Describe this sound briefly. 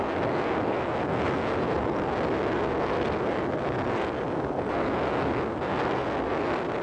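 Steady wind rush over the microphone of a vehicle moving along a road, with the vehicle's running noise underneath.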